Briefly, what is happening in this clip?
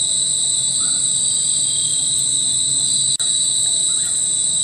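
Forest insects trilling in a steady, high-pitched chorus, one part of it pulsing in a regular rhythm.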